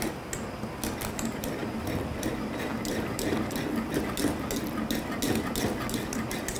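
Wire whisk beating hot milk in a stainless steel pot, its wires clicking and scraping against the pot in a quick, irregular run of taps, dissolving sugar in the milk.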